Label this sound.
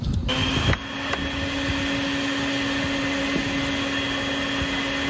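shop vacuum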